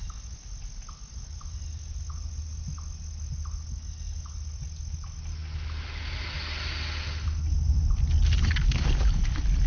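Outdoor river ambience from a drifting kayak: a steady low rumble of wind and water on the microphone that grows louder near the end, a faint high steady buzz, and faint short ticks about three times a second through the first half. A soft hiss swells briefly around five and a half to six and a half seconds in.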